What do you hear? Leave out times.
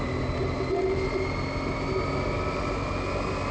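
Vehicle on the move: a steady engine and road rumble, with a thin whine that slowly rises in pitch.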